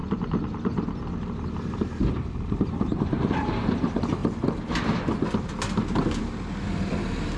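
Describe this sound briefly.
A skid loader's diesel engine running steadily as the machine is driven up to be loaded onto a trailer.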